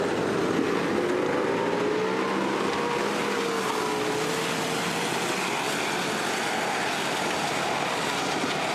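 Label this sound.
SUV engine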